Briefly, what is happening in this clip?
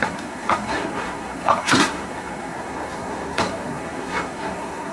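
A kitchen knife clinking and knocking against a metal baking tray and glass serving plate as a baked cake is cut and lifted out: about seven sharp clinks.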